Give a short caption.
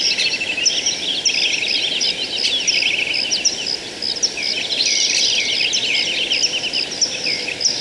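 Several birds chirping and trilling at once, in quick overlapping calls, over a steady low background hum.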